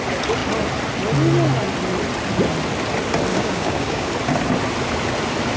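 Shallow mountain stream running steadily over stones.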